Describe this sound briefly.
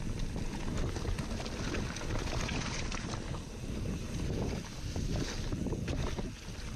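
Wind rushing over an action camera's microphone as a Vitus Mythique 27 VRX mountain bike descends a dirt trail, with tyres rumbling on the ground and the bike knocking and rattling over bumps throughout.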